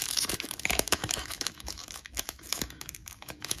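Foil wrapper of a Yu-Gi-Oh booster pack crinkling and tearing as it is pulled open by hand: a thick rustle at the start, then scattered sharp crackles.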